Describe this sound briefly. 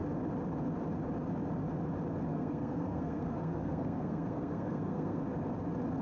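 Steady cabin noise of an Airbus A320 in flight, heard from a seat near the rear: an even drone of the engines and airflow, without change.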